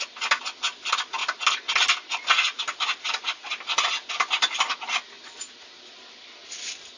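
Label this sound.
scissor jack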